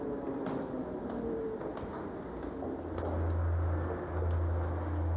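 Sparse clicks of heeled shoes stepping on stone stairs, over a few fading held tones. About two and a half seconds in, a loud deep hum sets in and swells and dips.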